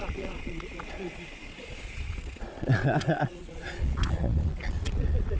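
Mountain bike rolling down rocky singletrack: a low rumble of tyres and wind on the helmet-camera mic, with a few sharp knocks and rattles from the bike over rocks, the rumble growing steadier over the last two seconds.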